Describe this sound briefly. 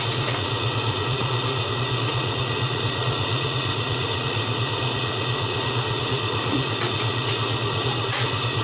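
Small metal clicks and scrapes, a few spread-out sharp ticks, from tweezers and a ballpen tube probing a desktop PC's audio jack to pull out a broken headphone plug tip, over a steady low hum.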